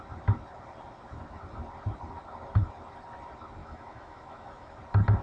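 Computer mouse clicks picked up by the desk microphone: single clicks about half a second in and near three seconds, then a quick, louder double click about five seconds in, over a faint steady hiss.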